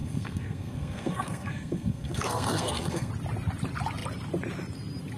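Shallow seawater sloshing and splashing around a man's legs and a hand scoop net as he wades and sweeps it, with wind rumbling on the microphone. A louder rush of water comes about two seconds in.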